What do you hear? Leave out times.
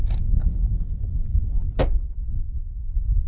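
A .308 Thompson/Center Compass rifle firing at long range.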